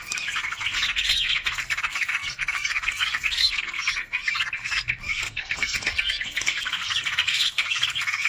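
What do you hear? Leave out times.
Yellow-vented bulbuls in a busy flock chorus of dense, overlapping chattering calls.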